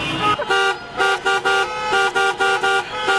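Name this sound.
car horn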